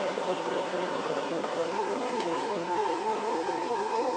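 Steady rush of forced air blowing into a bloomery furnace, with a steady high whistle of the air through the tuyere pipes.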